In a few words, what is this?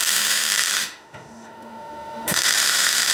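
drill press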